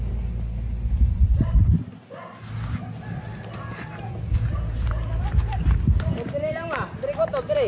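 Outdoor village sound: a rooster crowing near the end over distant voices, with a low rumble underneath and a single loud knock about one and a half seconds in.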